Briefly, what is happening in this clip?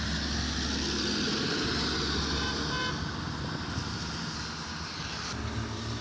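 Garbage truck passing close by on wet pavement.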